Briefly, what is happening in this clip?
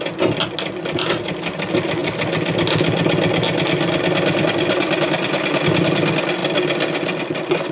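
Sewing machine stitching.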